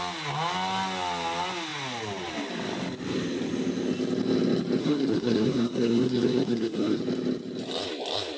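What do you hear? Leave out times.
Petrol chainsaw's two-stroke engine revving up and down.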